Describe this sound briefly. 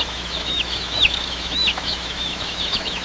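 Baby chicks peeping inside a ventilated cardboard shipping box.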